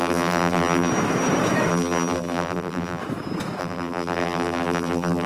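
City street noise with thin, high-pitched squeals that come and go a few times. The noise dips briefly about halfway through.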